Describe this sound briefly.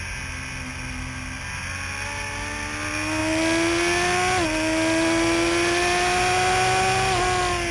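Sport motorcycle engine at racing speed, recorded on the bike. The revs fall and stay low as the rider rolls off through a corner.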